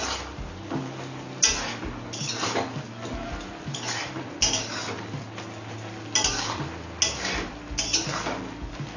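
Flat metal spatula stirring wet chopped water lily stems in a metal karai, scraping against the pan in irregular strokes about once a second or so, mixing in salt.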